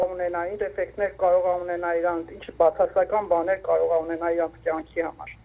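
Speech: a woman talking.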